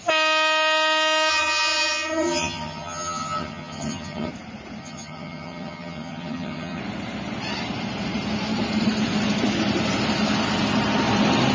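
WAG9 electric locomotive sounds its horn once, a single steady note held for about two seconds. After that the running noise of the locomotive and its loaded freight wagons grows steadily louder as the train approaches and passes close by.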